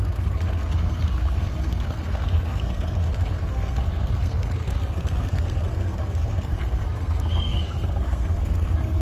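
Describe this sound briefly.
Shallow rocky creek babbling and trickling over stones, a steady wash of water noise.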